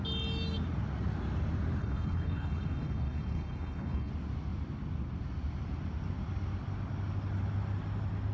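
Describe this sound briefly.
Steady road traffic at a busy city junction: passing motorbikes, scooters, cars and auto-rickshaws give a continuous deep rumble.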